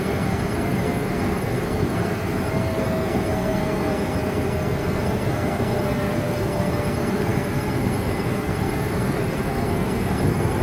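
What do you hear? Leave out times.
Cabin noise inside a Boeing 787-9 airliner in flight: a steady rush of jet engines and airflow, heard through the cabin during the descent toward landing. It grows louder.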